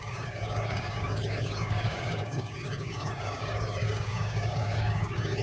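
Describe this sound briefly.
Heavy-equipment engine running steadily: a loud, continuous drone whose tone swirls slowly without ever stopping.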